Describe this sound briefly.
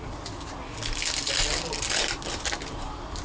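Plastic trading card pack wrappers being torn open and crinkled by hand in three short bursts.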